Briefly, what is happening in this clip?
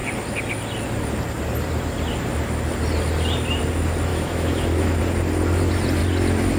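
Outdoor riverside ambience.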